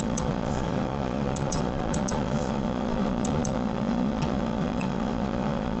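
Scattered light clicks of a computer mouse and keyboard, about a dozen, several in quick pairs, over a faint steady hum.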